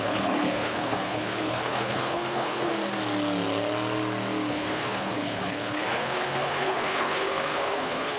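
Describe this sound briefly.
Monster truck engines revving hard, the pitch rising and falling again and again as Grave Digger spins donuts.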